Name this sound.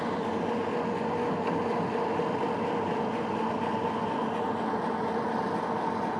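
railway turntable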